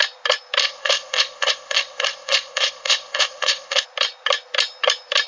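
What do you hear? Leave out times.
Seth Thomas mechanical mantel clock ticking: a quick, even run of sharp tick-tocks that holds steady throughout.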